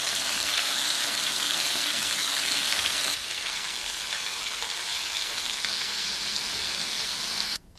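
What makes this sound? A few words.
deep frying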